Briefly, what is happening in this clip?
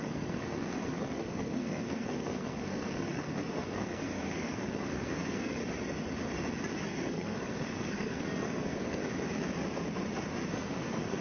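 Freight cars (covered hoppers and tank cars) rolling past fast: a steady loud rumble and clatter of steel wheels on the rails.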